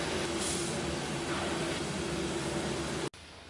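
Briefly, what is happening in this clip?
Large gas burner under a cooking pot burning steadily, a loud rush with a low rumble.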